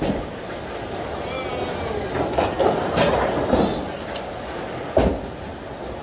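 Bowling alley din: bowling balls rolling down the lanes with a steady low rumble, and pins crashing several times, the sharpest crash about five seconds in.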